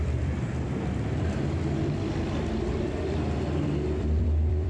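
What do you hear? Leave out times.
Bus diesel engine running with a steady low rumble, with a hiss of wet road and rain over it.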